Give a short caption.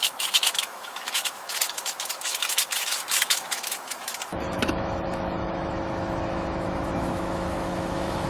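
Crinkling and crackling of a cup noodle's lid and packaging being peeled open and handled.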